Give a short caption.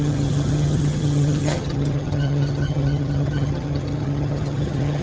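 Light truck's engine heard from inside the cab, its pitch rising and falling slowly as the driver works the throttle on a steep, winding road.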